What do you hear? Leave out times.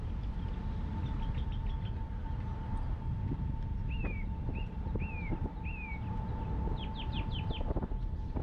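A scooter riding along a paved trail: a steady thin motor whine over a continuous low rumble.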